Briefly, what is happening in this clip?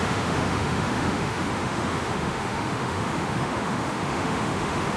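Rough winter surf of the Sea of Japan breaking over a rocky shore.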